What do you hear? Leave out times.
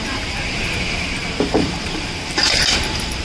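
A few soft clinks and taps as jackfruit pickle is scooped by hand from a steel pot and dropped into a plastic jar.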